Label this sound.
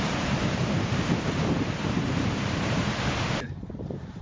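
waterfall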